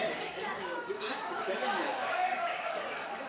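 Several voices talking and calling out over one another, indistinct chatter with no single clear speaker.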